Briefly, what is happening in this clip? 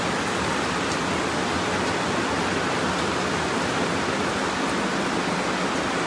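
Steady, even rush of water in a typhoon flood, from heavy rain and a swollen, fast-flowing river.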